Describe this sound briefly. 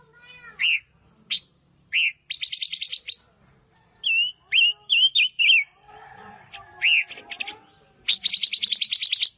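Silver-eared mesia singing.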